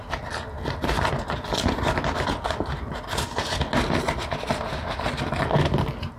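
Paper banknotes and clear plastic binder envelopes rustling and crinkling as they are handled, with scattered small clicks and one sharper click about four seconds in.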